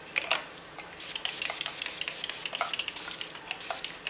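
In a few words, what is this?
spray bottle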